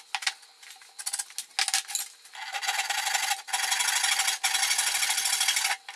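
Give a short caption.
Handsaw crosscutting a softwood 2x4.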